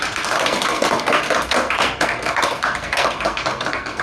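Small group of people clapping by hand, breaking out all at once and running on as a fast, uneven patter of many claps.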